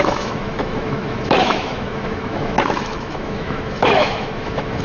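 Tennis ball struck back and forth with rackets in a baseline rally: five crisp hits, each about one and a quarter to one and a half seconds apart.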